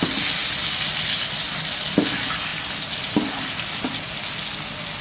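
Battered chicken pieces deep-frying in hot oil in a wok with a steady sizzle. A spatula knocks and scrapes against the wok several times as the pieces are turned, the loudest knock near the end.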